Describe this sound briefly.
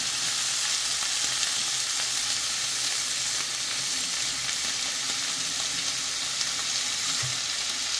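Cubes of paneer sizzling steadily in shallow oil in a pan, browning on their first side.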